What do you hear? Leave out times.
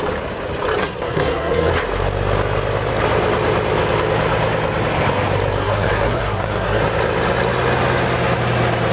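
1938 Fageol logging truck's engine running as the truck drives down off a trailer.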